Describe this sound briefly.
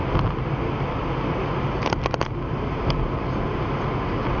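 Steady tyre and road noise with engine hum, heard from inside a car cruising at motorway speed.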